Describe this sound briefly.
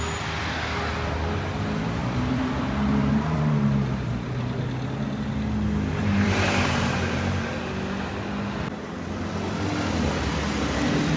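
Car engines running in street traffic, their notes rising and falling as cars pull away and pass.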